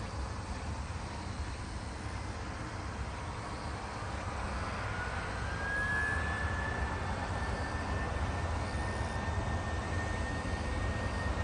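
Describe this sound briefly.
Airbus A320-200's twin jet engines spooling up to takeoff thrust.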